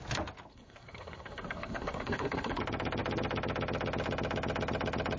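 Door rattling in its frame, shaken by subsonic bass tones from the subwoofers: after two sharp knocks at the start, a fast, even rattle builds up over about a second and then holds steady.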